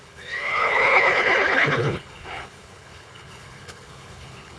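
A horse neighing: one long, quavering whinny of about two seconds, starting about half a second in, followed by a short, weaker sound.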